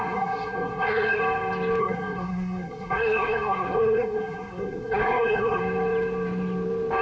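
A church bell tolling slowly, struck about every two seconds, each stroke ringing on into the next.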